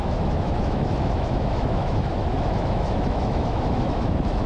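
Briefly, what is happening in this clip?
A car driving at a steady speed, its tyre and road noise a low, even rumble with some wind noise mixed in.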